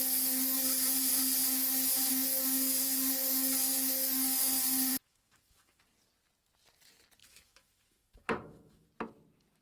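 A power tool running steadily with a hum and a hiss, stopping abruptly about four and a half seconds in. Faint handling noises follow, then two sharp knocks less than a second apart, each with a short ringing tail.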